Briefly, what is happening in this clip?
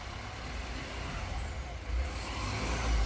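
A heavy diesel truck engine running steadily as a low rumble, under a continuous hiss of outdoor yard noise.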